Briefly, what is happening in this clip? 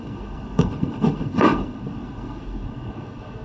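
A metal spoon clinking and scraping against a ceramic bowl while mixing food, mixed with knocks of kitchen items on a wooden board.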